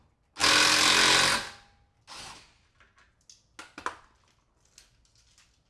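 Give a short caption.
Cordless impact wrench with a 19 mm socket hammering the lug nuts off a Porsche Cayman's front wheel. It comes in loud bursts.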